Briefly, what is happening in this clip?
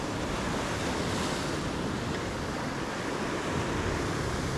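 Sea surf washing against a rocky shore, swelling and easing, with wind buffeting the microphone.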